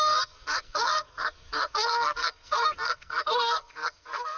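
Swan honking: a rapid run of short honks, about four a second, that stops just before the end.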